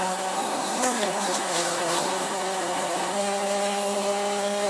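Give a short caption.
Air hissing and whistling steadily out of a van tyre through a screw-on tyre deflator as the tyre is aired down.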